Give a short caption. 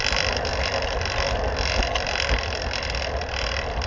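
Steady rushing noise of a fixed-gear bicycle rolling along a city street: wind on the bike-mounted camera's microphone and tyre noise on asphalt.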